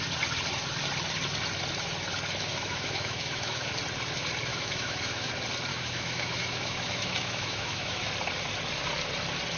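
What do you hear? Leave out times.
Water trickling steadily through an aquaponics system's pipes and clay-pebble grow beds.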